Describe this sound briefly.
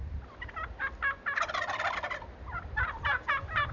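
Young Rio Grande turkeys (jakes) gobbling several times, between runs of quick, evenly spaced yelps.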